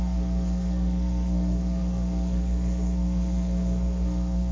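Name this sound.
hum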